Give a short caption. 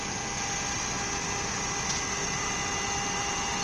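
Lada Niva off-roader driving on a sandy track, its engine and drivetrain held at steady revs with a high whine for a long stretch.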